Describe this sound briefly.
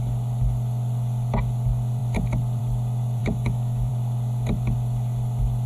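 Steady low electrical hum on the recording, with about a dozen short, sharp clicks scattered through it from a computer mouse in use.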